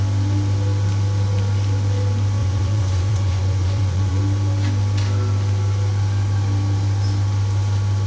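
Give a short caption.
A steady low hum from a running kitchen appliance motor, over a faint even hiss, with a few faint clicks.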